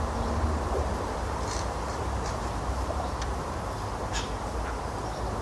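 Outdoor ambience: a steady low rumble on the microphone, and a buzzing insect that fades out about a second in. A few faint, short chirps are scattered through.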